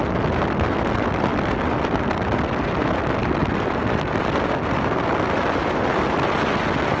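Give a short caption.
Steady rushing wind buffeting the microphone, with a dirt bike's engine running under it.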